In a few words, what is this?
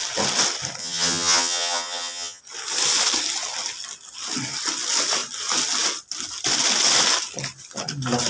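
plastic packaging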